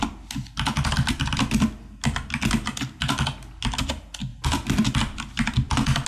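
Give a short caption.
Typing on a computer keyboard.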